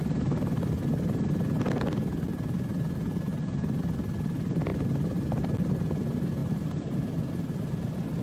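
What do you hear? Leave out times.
Helicopter engine and rotor noise heard from on board: a steady low rumble with a thin, steady high whine over it.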